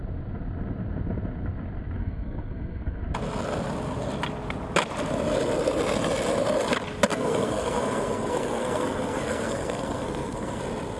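Skateboard wheels rolling over asphalt in a steady gritty rumble, with two sharp clacks of the board about five and seven seconds in.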